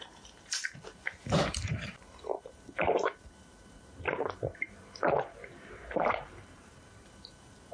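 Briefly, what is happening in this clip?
Eating sounds of spicy noodle soup with rice: irregular slurps, chewing and mouth clicks in short bursts.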